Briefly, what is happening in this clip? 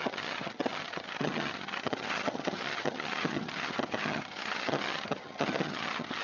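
Testosteron firework cake (battery) firing: a dense, unbroken stream of rapid shots and crackling bangs.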